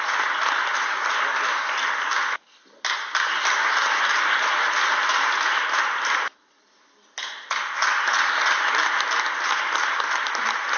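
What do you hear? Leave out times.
Audience applauding steadily, a dense crackle of many hands clapping.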